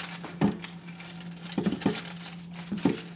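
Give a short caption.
Aluminium foil crinkling and rustling as it is rolled up by hand around a meat filling, with a few soft knocks against a wooden board.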